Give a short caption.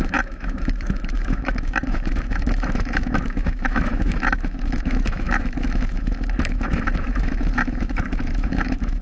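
Mountain bike riding down a rocky, loose-gravel singletrack: a steady rumble of wind on the bike-mounted microphone, with a constant irregular crunch and rattle of tyres and bike over stones.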